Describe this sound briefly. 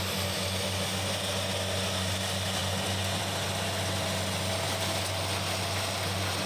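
Kubota rice combine harvester running steadily under load while cutting and threshing rice, a constant low engine hum over a broad mechanical drone. It grows slightly louder as the machine draws nearer.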